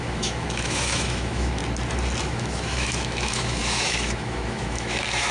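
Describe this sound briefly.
Plastic film wrapped around a cup noodle crinkling in short spurts as the cup is turned in the hand, over a steady low hum.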